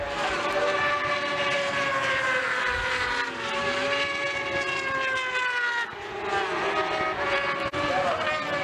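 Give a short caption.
600cc racing motorcycles at high revs passing one after another, each engine note falling in pitch as it goes by, in about five repeated sweeps.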